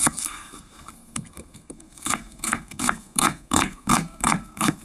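Kitchen knife slicing a peeled onion on a wooden cutting board: a few soft, uneven cuts, then about two seconds in a steady run of sharp knocks, nearly three a second, as the blade meets the board.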